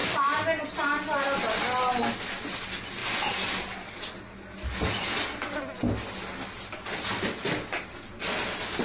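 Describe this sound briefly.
Rustling and clattering of belongings being packed into a steel trunk, with scattered knocks as things are set down.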